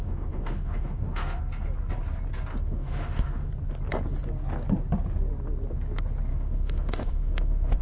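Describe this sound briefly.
Scattered clicks and clanks of steel hitch parts being handled (a safety chain, pins and a long hitch bar), over a steady low rumble.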